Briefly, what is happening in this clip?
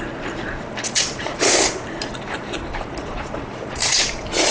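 A man slurping spicy instant noodles with chopsticks.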